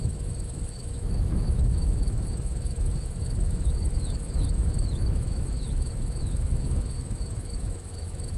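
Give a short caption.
Insects chirping steadily in a fast, even high-pitched pulse.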